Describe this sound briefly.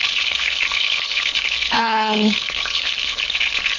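Chapli kababs shallow-frying in oil, a steady sizzle.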